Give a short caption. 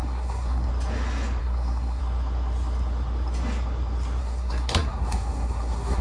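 Boat engine running at low speed during slow manoeuvring, a steady low rumble.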